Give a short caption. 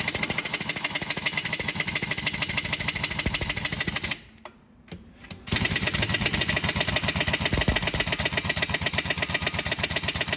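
Large Chicago Pneumatic air impact wrench hammering on truck wheel lug nuts.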